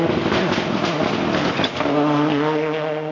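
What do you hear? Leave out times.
Rally car engines at full throttle. One car accelerates hard, its pitch climbing in steps through upshifts.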